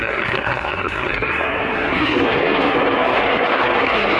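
A tree coming down: a loud, steady rushing noise that swells louder about halfway through and fades out at the end.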